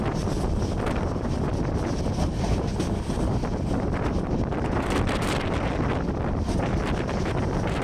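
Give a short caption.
Wind buffeting the microphone held out of a moving passenger train, over the steady running noise of the coach on the rails.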